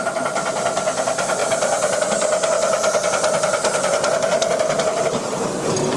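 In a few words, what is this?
locomotive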